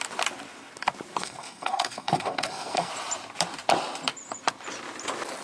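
A string of sharp knocks and clatters on wood, about a dozen over some four seconds, irregularly spaced, from someone moving about and handling things inside a wooden hunting blind.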